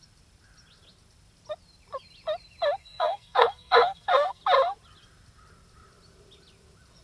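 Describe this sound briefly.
Turkey yelping.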